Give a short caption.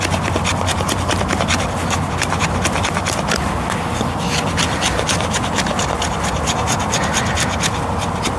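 Knife blade carving thin curled shavings off a stick of wood: a long run of short, irregular scraping strokes.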